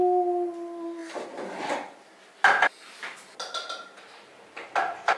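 A voice holds one steady note for about two seconds. Then come a series of short clinks and knocks of glass jars and kitchenware being handled on a granite countertop.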